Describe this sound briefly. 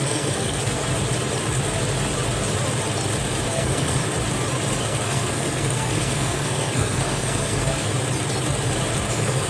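Chicken and onions cooking in a frying pan, a steady hiss with a constant low hum under it.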